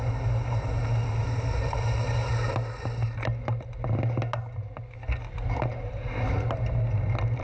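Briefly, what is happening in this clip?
Bicycle riding over a brick-paved street, recorded by a handlebar-mounted camera: a steady low rumble of road vibration with a constant patter of small knocks and rattles as the tyres roll over the bricks.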